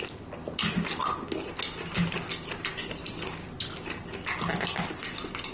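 Close-miked wet chewing with irregular sharp mouth clicks as a man eats pasta, the sound of an ASMR eating show.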